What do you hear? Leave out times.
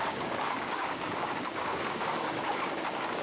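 Many Camargue horses' hooves clattering together on an asphalt road in a dense, steady clatter, with a crowd of people shouting and calling over it.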